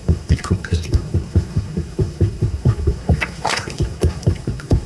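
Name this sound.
machine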